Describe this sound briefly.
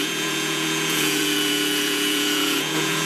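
Bench belt-and-disc sander running steadily. Its motor hum dips in pitch several times as a small wooden dovetail box is pressed against the sanding disc and belt.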